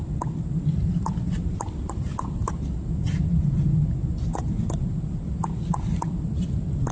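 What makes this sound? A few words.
clicks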